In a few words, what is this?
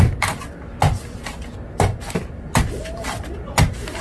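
knife chopping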